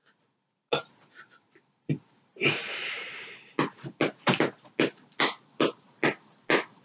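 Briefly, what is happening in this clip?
A lidded dip can, holding wintergreen dip tobacco mixed with coffee and sugar, being shaken by hand: a brief rattle.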